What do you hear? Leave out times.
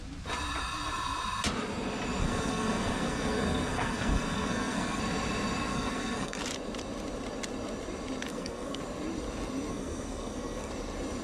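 Propane burner being lit.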